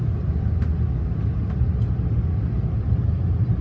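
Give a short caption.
Steady low rumble inside a commuter rail coach, with a few faint clicks.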